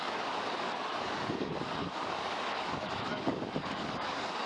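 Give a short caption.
Aber Falls waterfall and the cascades below it, heard close up as a loud, steady rush of falling water.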